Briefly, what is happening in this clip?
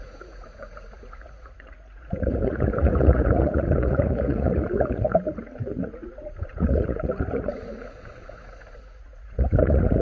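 Scuba regulator exhaust bubbles recorded underwater.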